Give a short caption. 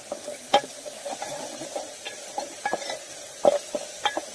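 Wooden spatula stirring and scraping spiced paste frying in oil in an aluminium pot, over a low steady sizzle.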